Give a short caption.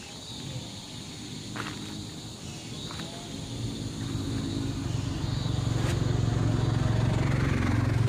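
A motor vehicle passes on the road.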